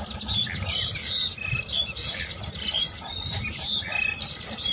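Several birds chirping and trilling together, with many short overlapping calls, over a low rumble.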